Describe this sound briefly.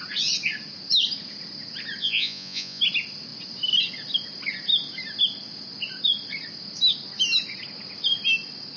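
Outdoor nature ambience.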